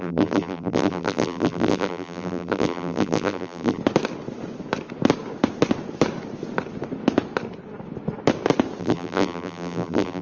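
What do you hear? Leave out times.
Celtic Fireworks 'Spiders Web' single-ignition firework firing shot after shot, with aerial bursts going off overhead.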